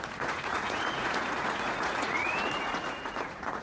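Audience applauding, with a high tone that rises and then holds for about a second past the middle.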